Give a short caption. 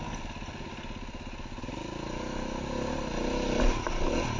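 KTM EXC-F 350 single-cylinder four-stroke dirt bike engine running at low revs over rough trail, with sharp knocks and clatter as the bike hits roots and ruts.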